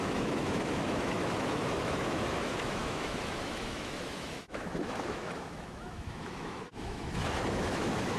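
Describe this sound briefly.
Ocean surf breaking, a steady rush of waves with wind buffeting the microphone.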